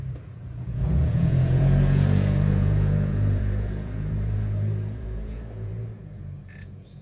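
A motor vehicle's engine passing by, swelling about a second in and slowly fading away over the next several seconds. A few bird chirps come near the end.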